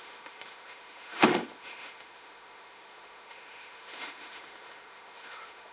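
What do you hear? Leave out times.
Yellow bamboo poles being lashed together with coir rope.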